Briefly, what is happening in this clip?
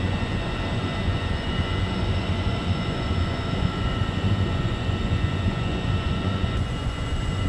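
Loud, steady in-flight noise of a CH-53E Super Stallion helicopter heard from inside.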